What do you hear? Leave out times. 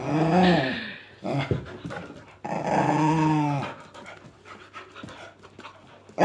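Dogs vocalizing in rough play: two drawn-out growls that rise and fall in pitch.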